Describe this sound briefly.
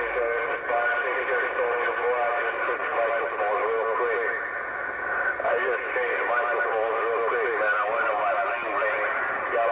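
A distant station's voice coming in over a Uniden HR2510 10-meter radio's speaker, talking without a break, narrow and telephone-like with band noise under it.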